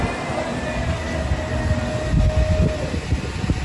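Wind buffeting the microphone in uneven low gusts, with a faint steady tone held for about three seconds.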